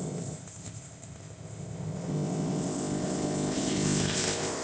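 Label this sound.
motor vehicle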